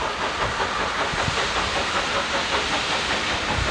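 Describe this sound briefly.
Steam locomotive approaching with its train, its exhaust beats and hiss growing steadily louder.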